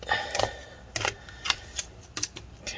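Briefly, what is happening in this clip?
Metal putty knife being worked under a laptop's lithium-polymer battery cells to cut the adhesive that holds them to the case: irregular clicks and short scrapes of the blade against the cells and aluminium case.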